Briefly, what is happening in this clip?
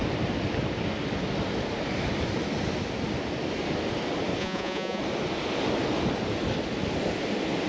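Ocean surf breaking and washing over a rocky shore, a continuous rush of waves, with wind buffeting the microphone.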